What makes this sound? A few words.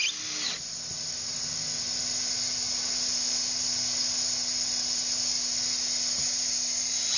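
drill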